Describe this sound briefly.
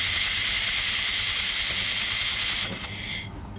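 A 1500 W handheld fiber laser welder runs one continuous seam along a sheet-metal T-joint, giving a steady, loud hiss from its shielding gas and the weld.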